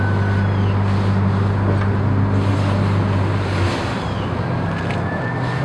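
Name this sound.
motor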